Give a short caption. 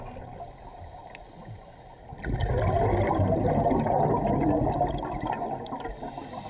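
Scuba diver breathing through a regulator underwater: short hissing inhales alternating with loud bubbling exhales, four exhales in all.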